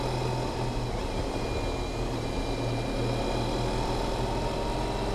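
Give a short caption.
Motorcycle engine running at a steady pace with riding wind noise, picked up by a helmet-mounted microphone.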